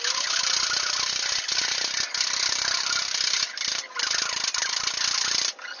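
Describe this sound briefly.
A chipping hammer's pointed end scraping along a gas-welded steel seam.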